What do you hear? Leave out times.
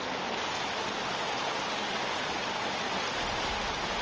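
Steady rushing of running water.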